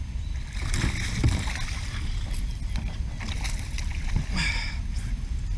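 Water splashing and sloshing with a few sharp knocks as a hooked bass is fought and brought to the boat. A steady low rumble sits underneath, with the loudest splashing about a second in and again near the end.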